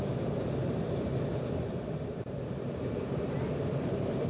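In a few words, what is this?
aircraft APU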